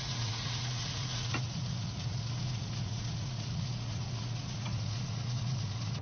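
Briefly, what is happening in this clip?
Spaghetti sizzling in a hot frying pan as it is stirred and tossed with wooden chopsticks, over a steady low hum.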